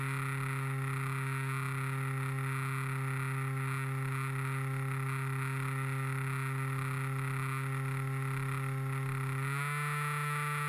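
Electric motor and propeller of an RC model plane, heard close up from the onboard camera: a loud, steady whine with one pitch, stepping up slightly about nine seconds in.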